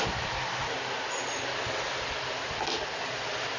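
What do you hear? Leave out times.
Bottles and containers being set down one by one into a vanity drawer: a string of short knocks and clicks at irregular intervals, some in quick pairs.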